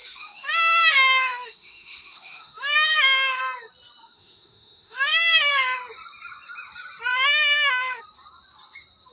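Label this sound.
cat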